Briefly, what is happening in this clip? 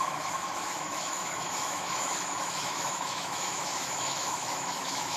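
MTR M-Train electric multiple unit running, heard from inside a passenger car by the doors.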